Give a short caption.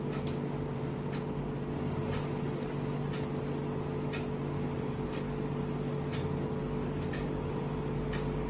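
Long hair being combed and braided by hand: faint, irregular rustles and ticks over a steady low hum.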